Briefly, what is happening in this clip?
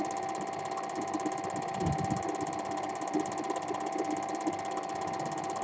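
Cine film projector running steadily: a continuous mechanical whir with a constant hum.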